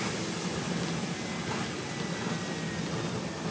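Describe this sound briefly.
Scania N230UB single-decker bus heard from inside while it is on the move.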